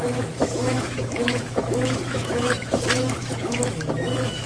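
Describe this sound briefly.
Consul 13 kg top-load washing machine agitating a full tub of water and towels: a steady hum under rhythmic sloshing and swishing of the water.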